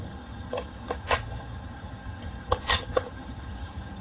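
Light plastic-and-metal clicks of a USB plug being pushed into and seated in the USB sockets of a car jump starter pack, a few scattered clicks with the sharpest just before three seconds, over a steady low hum.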